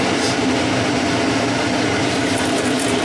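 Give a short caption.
Steady mechanical hum with a rushing noise under it, unchanging throughout.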